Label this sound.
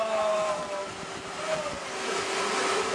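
shop vac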